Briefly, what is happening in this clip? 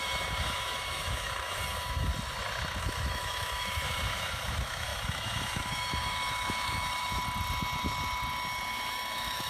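Hydrogen fuel-cell powered unmanned helicopter running its electric rotor drive: a steady whine with several held tones over the rotor's gusty low rumble.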